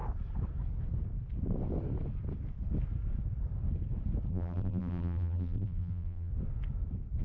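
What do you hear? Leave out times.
Wind buffeting the camera's microphone in gusts, loud and rumbling.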